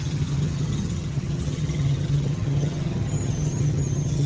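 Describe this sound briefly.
Close street traffic: motor scooter and motorbike tuk-tuk engines running steadily nearby.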